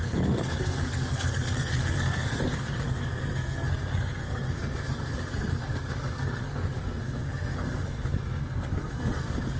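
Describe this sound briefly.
Exposed inboard engine of a Thai longtail boat firing up and running steadily.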